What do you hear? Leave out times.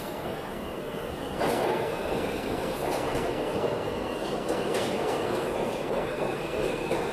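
New York City Subway trains running through underground stations.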